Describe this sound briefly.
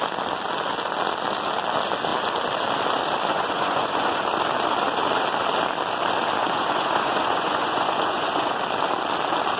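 Hail pelting the fabric of a tent, heard from inside: a dense, steady patter of countless small impacts.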